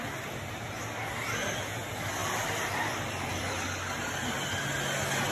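Electric 1/8-scale RC truggies racing on a dirt track: faint rising and falling motor whines over a steady wash of noise and a low hum.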